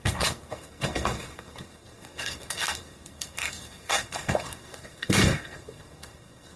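Small clear plastic compartment box of screws being handled and its lid opened: a series of light plastic clicks and rattles, with one louder knock about five seconds in.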